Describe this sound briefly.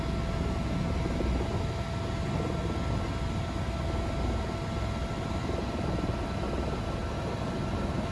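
Tour helicopter heard from inside the cabin as it comes in to land: a steady, loud rotor and turbine drone with a thin steady whine running through it.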